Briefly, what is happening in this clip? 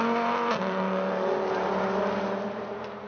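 Dodge Viper GT race car's V10 accelerating hard past, its pitch climbing.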